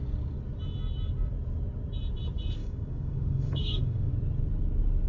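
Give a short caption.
Steady low rumble of idling and slow-moving traffic, heard from inside a car's cabin. A few short, high horn beeps from the surrounding vehicles come through it.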